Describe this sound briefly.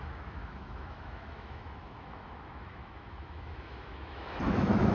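ATR 72 twin-turboprop engines and propellers on landing, the sound fading steadily as the aircraft rolls away down the runway.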